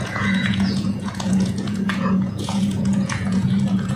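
Wire hand whisk beating thick cake batter in a stainless steel bowl: soft squelching strokes with light scrapes and clicks against the metal. A low hum runs underneath.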